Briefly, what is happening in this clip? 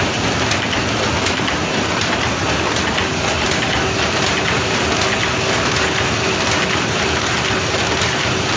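Square-bottom paper bag making machine running at speed.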